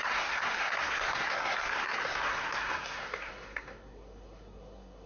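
Audience applauding, the clapping thinning out and dying away about four seconds in. A steady mains hum is left behind.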